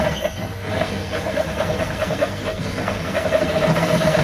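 Brother Pacesetter Super Deluxe sewing machine running, sewing a straight stitch through fabric: a steady motor hum with the fast, even clatter of the needle mechanism, getting a little louder toward the end.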